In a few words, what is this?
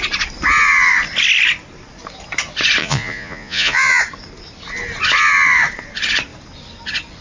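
crow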